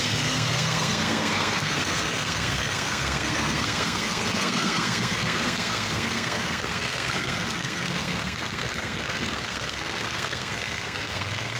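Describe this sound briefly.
Road traffic: vehicle engines running as cars and trucks pass.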